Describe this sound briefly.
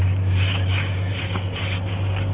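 Hand brush scrubbed back and forth over a brick wall with freshly raked mortar joints, sweeping off the leftover mortar dust in repeated rasping strokes.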